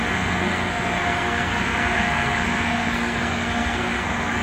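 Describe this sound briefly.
LORAM rail grinder running in the distance: a steady engine drone with a constant low hum, fading slowly as the train moves away.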